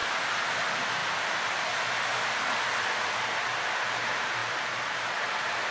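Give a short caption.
Model train running on its track loop.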